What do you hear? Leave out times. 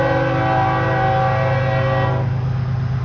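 Freight locomotive air horn sounding three blasts.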